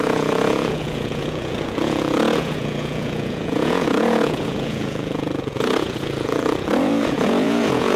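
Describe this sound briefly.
Dirt bike engine heard close up from a helmet-mounted camera, revving up and falling back over and over as the throttle is opened and closed along a rough trail.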